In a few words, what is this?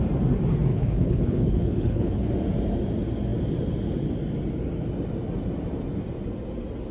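car wash dryer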